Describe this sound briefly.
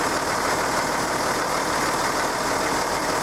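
Deutz-Fahr tractor's diesel engine idling steadily.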